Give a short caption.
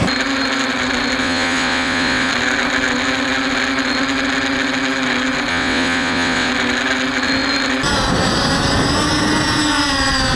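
Walkera Furious 320 quadcopter's brushless motors and propellers whining in flight, the pitch wavering up and down with throttle.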